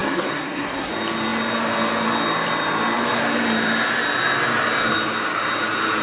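A steady, distant engine drone.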